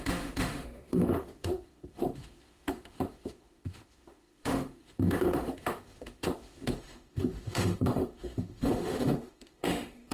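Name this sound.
mallet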